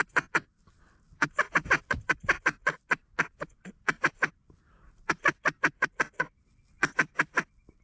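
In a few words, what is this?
duck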